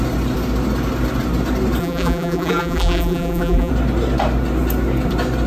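A few light clicks and taps of metal kitchen tongs and food being set down on a plate, the sharpest a little under three seconds in, over a steady low hum.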